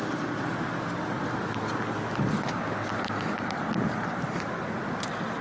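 Outdoor city background: steady traffic noise, with a few light clicks and knocks through the middle.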